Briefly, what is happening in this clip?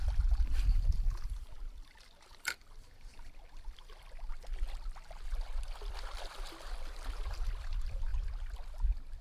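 Small waves lapping and washing against a rocky riprap shoreline, swelling and fading.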